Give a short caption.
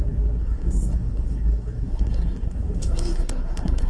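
Car engine and low rumble heard from inside the cabin while the car is being driven.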